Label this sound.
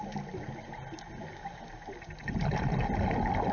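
scuba regulator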